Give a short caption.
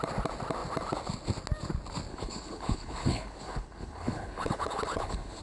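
Hurried footsteps through dry leaf litter, with two runs of sharp clicks.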